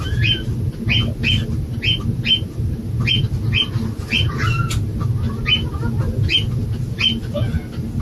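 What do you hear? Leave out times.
A bird chirping over and over in short high notes.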